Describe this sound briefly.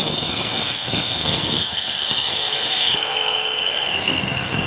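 Electric power tool running on steel with a steady high whine.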